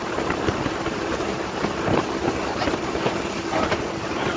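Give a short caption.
Speedboat running at speed: a steady engine drone under the rush of water from the hull and wake, with wind buffeting the microphone.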